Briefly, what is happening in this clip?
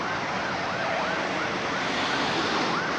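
An emergency vehicle's siren in a fast yelp.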